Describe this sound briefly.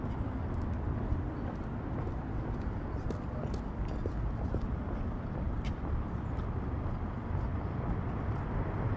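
Steady outdoor city ambience: a constant rumble of road traffic in the distance.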